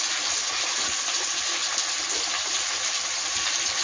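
Onion, tomato and spice masala frying in mustard oil in a kadhai: a steady sizzle.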